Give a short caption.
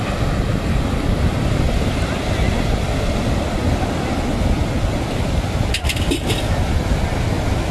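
Sea surf breaking and washing against a rocky shore, with wind buffeting the microphone: a steady low rush.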